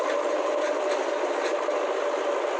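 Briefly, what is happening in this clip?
JCB backhoe loader's diesel engine running at a steady speed, a constant drone with a few faint clicks over it.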